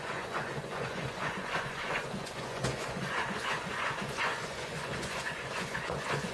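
Wooden spoon stirring thick ragi flour and cooked rice in a metal pot, with irregular knocks and scrapes against the pot's side, several a second. The flour is being worked in until no dry flour shows.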